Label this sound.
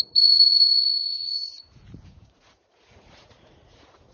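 dog whistle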